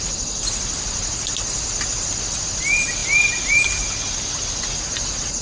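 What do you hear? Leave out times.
A steady, high-pitched insect chorus of crickets in woodland.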